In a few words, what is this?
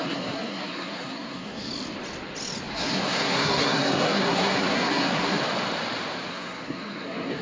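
ocean waves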